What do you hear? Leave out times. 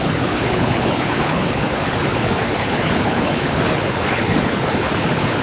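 Steady noise of a fish-processing line running: conveyor belts and stainless-steel machinery with water, no distinct strokes or tones.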